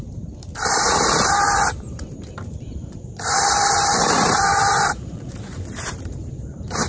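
NaTiddy 21 V brushless mini battery chainsaw run in two short bursts, about a second and then a second and a half long, cutting through small limbs of a young tree.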